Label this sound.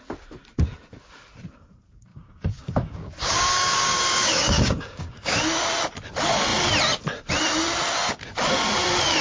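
drill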